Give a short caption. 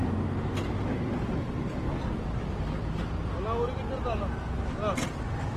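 Steady low rumble of road traffic passing close by, with people talking in the background.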